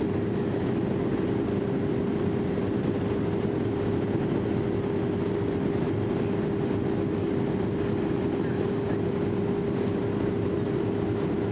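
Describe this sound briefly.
Boeing 737-300 cabin noise in flight from a seat over the wing: the steady rush of its CFM56 jet engines and airflow, with a constant hum running through it.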